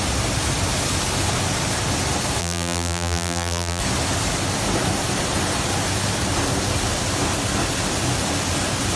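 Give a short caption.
Go&Go automatic motorbike wash machine running.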